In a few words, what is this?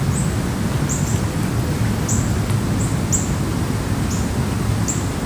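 bird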